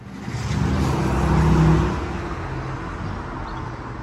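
A motor vehicle passing by on the street, growing louder to a peak about two seconds in and then fading.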